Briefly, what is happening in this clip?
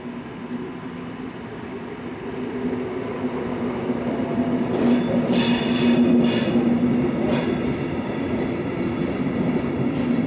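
Diesel-hydraulic locomotive 112 364 (Deutsche Reichsbahn class 112, a V 100) passing with a train.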